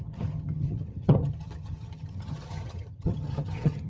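Knocks of items being handled and set down: one sharp knock a little over a second in, then two softer knocks near the end.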